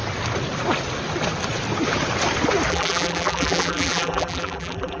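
Floodwater running steadily, with a few brief sounds over it, some of them sliding down in pitch.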